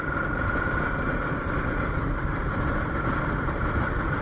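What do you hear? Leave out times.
Suzuki XF650 Freewind's single-cylinder engine accelerating away.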